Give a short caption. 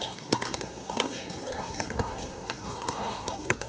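Pickleball play: sharp, irregular pops of paddles hitting a plastic pickleball and the ball bouncing on the hard court, with indistinct voices in the background.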